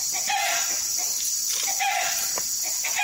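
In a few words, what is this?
animal call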